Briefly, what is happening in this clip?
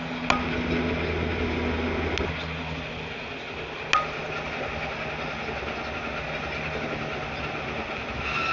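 Tram running along its tracks, heard from on board: a steady rumble broken by a few sharp clicks, two of them loud.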